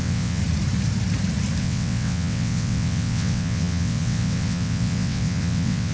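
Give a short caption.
Steady rain ambience: an even hiss of rain over a continuous low rumble, with scattered light ticks.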